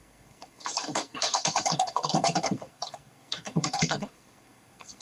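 Computer keyboard typing in three bursts of keystrokes with short pauses between them: a longer run about half a second in, a short one around the middle, and another near the end.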